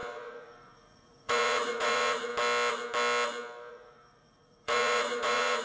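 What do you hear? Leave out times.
Fire alarm gong ringing out a coded signal: quick runs of four or five strokes, each ring dying away between runs.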